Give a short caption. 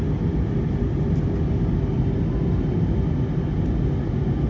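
Steady cabin noise of a jet airliner in cruise flight, heard from inside the cabin: engine and airflow as a constant low rumble with a faint steady hum.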